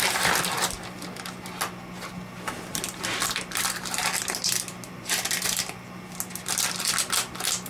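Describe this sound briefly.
Paper and thin plastic packaging crinkling and rustling in bursts as it is unwrapped by hand, with a few sharp clicks.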